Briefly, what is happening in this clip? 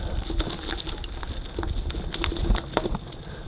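Mountain bike moving over a rough dirt trail: irregular clicks and knocks from the tyres and bike.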